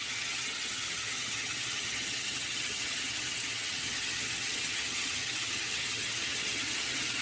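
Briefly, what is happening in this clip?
FDY yarn spinning and drawing machine running: a steady hiss with a low hum underneath.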